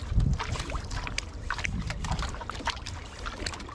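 Wind on the microphone and water sloshing around a small boat at sea, a steady low rumble with scattered light knocks and clicks.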